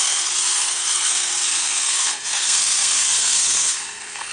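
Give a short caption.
Double-head mitre saw at work.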